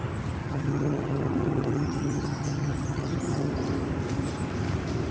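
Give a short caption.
Footsteps of a person walking on a leaf-strewn park path, a steady low rustle.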